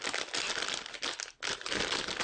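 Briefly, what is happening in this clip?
Plastic snack bag of crackers crinkling and rustling in irregular bursts as hands pull at its sealed top, which does not give.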